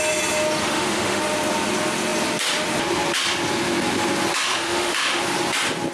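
Five hammer blows on metal, starting about two and a half seconds in and coming irregularly, roughly half a second to a second apart, over a steady background hum.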